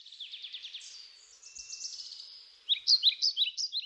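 Birds singing: a rapid run of high, repeated chirps, then from about three seconds in a string of louder, sharp downward-slurred chirps.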